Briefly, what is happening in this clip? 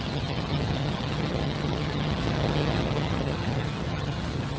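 Steady hiss with an even low hum beneath it.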